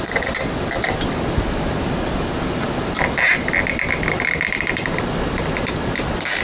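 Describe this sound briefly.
Nylon zip tie being pulled tight through its ratchet head: three runs of rapid clicks.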